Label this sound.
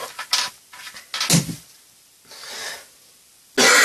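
cough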